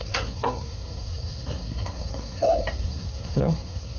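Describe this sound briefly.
Steady high-pitched chorus of insects, with scattered short clicks and rustles.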